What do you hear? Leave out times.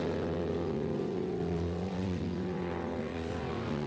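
Holden VN Commodore's V8 held at high revs through a burnout, the rear tyres spinning on the pad; the revs sag briefly a few times and climb back, with tyre squeal now and then.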